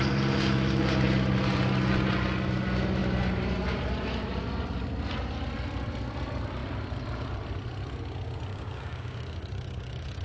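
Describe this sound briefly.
Focke-Wulf Fw 44 J Stieglitz biplane's seven-cylinder Siemens-Halske Sh 14 radial engine running as the plane flies past overhead.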